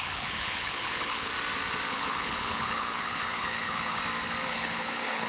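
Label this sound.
jigsaw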